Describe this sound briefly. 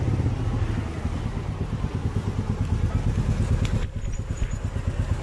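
Royal Enfield Meteor 350's single-cylinder engine running with a steady, pulsing exhaust beat.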